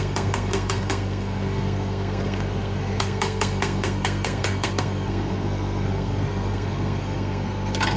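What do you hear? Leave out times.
A steady low hum.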